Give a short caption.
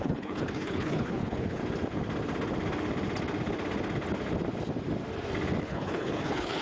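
Small tuk-tuk (auto-rickshaw) engine running steadily on the move, heard from the passenger seat.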